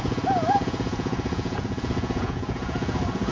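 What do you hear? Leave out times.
Small engine of a lure-coursing lure machine running steadily with an even, rapid putter.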